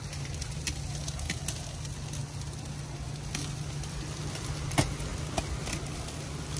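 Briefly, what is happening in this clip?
Marinated chicken thighs and hot dogs sizzling on a charcoal grill grate, with scattered sharp pops and crackles.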